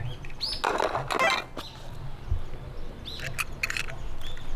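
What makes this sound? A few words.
toy cars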